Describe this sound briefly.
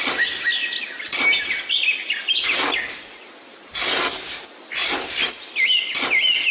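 Small metal trowel scraping and cutting into damp sand, a run of short gritty scrapes and soft knocks, while birds chirp over it in recurring bursts.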